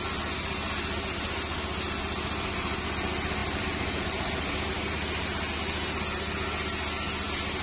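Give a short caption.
Band sawmill running with a steady low hum and whir as its blade rips a sengon wood board lengthwise into battens.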